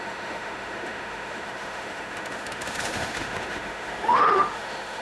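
Walking on a woodland path with a stream running in the background, with a short, loud burst of noise about four and a half seconds in.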